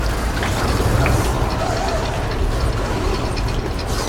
風櫃西港漁港, Penghu County - In the fishing port pier
Small fishing port, Small fishing village
Zoom H6 +Rode NT4
23 October, ~15:00